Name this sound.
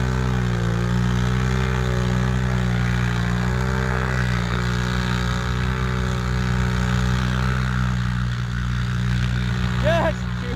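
ATV engine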